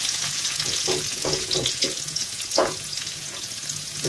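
Chopped onions frying in hot oil in a wok-shaped pan, a steady sizzle, with a wooden spatula stirring and knocking against the pan a few times.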